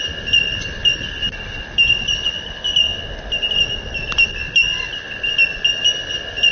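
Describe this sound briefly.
Steady high-pitched insect trill, like a cricket, with irregular sharp clicks over a low rumble.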